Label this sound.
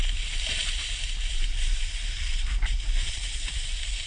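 snowboard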